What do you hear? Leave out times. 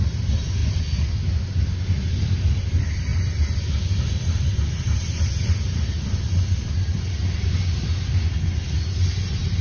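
A train rolling by, a steady rumble of wheels on the rails with a hiss over it.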